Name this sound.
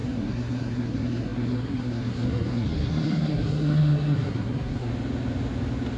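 rumble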